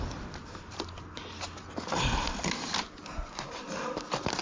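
Filled plastic water bottles being handled and pushed under the straps of a loaded bicycle pack: rustling of plastic and fabric with scattered sharp clicks, louder from about two seconds in.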